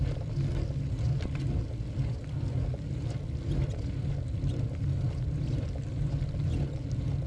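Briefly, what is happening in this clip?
Wind buffeting the microphone of a bicycle-mounted camera while riding, with tyre noise and frequent small rattles and clicks from the rough, cracked asphalt.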